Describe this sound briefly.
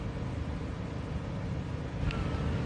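Steady low outdoor background rumble with a faint even hum, and a few faint ticks.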